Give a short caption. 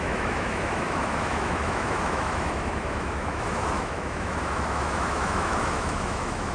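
A rushing noise that swells and eases several times.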